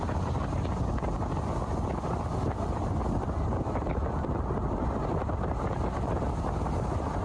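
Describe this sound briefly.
Steady wind rushing over the microphone of a moving vehicle at road speed, with road and engine noise beneath it.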